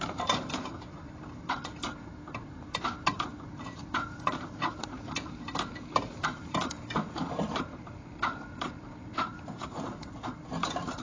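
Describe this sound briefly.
Lutino budgerigar moving about its wire cage: irregular small clicks, taps and scrapes of beak and claws on the bars and floor.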